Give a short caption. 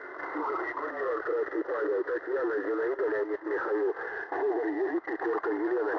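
Shortwave radio reception through a narrow, band-limited receiver: indistinct voice sounds in static, with no clear words.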